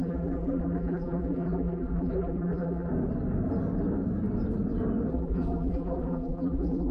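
Busy pedestrian street ambience: a crowd of voices mixed into a steady low rumble, with faint footsteps ticking through it.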